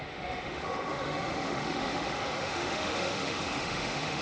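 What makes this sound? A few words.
train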